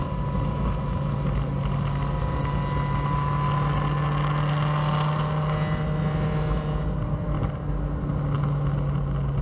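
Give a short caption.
Honda Civic race car's four-cylinder engine running hard, heard from inside the stripped cabin over steady road and wind noise.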